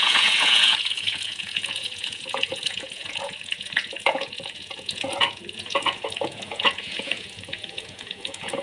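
Curry leaves sizzling and spattering in hot oil with dried red chillies and garlic in a small tempering pan. There is a loud hiss as the leaves hit the oil, which settles after about a second into scattered crackles and pops.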